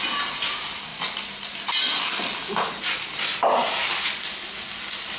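Food frying and sizzling in a metal pot, with a utensil stirring and scraping against it. Three sharp metal clanks come about two, three and four seconds in.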